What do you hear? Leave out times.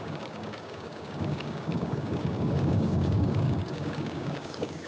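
Rolling thunder.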